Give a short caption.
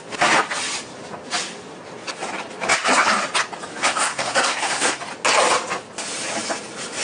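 Plastic packaging and disposable plastic gloves crinkling and rustling while raw pork is handled in a plastic tray, with scattered sharp clicks and knocks on the countertop.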